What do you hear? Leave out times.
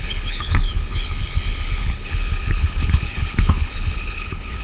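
Wind buffeting the microphone in low gusts, with scattered sharp knocks.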